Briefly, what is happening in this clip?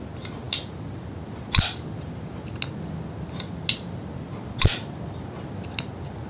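Skif Shark II folding knife being opened and closed over and over: a string of about fifteen sharp metallic clicks as the blade swings and the lock bar engages and releases, several of them markedly louder snaps.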